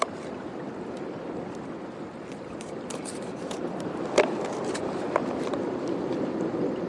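Steady wash of sea surf against the rocks, with a few sharp knocks and clicks of a knife against a plastic cutting board as a small fish is beheaded and gutted, the clearest about one second and four seconds in.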